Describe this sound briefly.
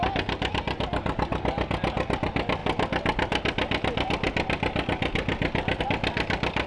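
Two-cylinder John Deere tractor engine running hard under full load while pulling a sled, its exhaust beat fast and even.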